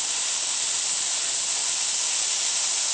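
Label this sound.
plasma cutter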